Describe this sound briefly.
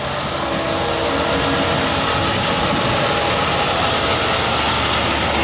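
Diesel semi-truck hauler driving past close by, its engine and tyres getting louder as it nears.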